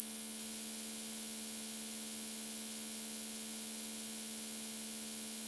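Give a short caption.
A steady, very high-pitched pure tone played as an ultrasonic dog-whistle sound for calling dogs.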